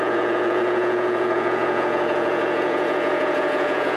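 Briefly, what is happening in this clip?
Motorised toy pickup truck running.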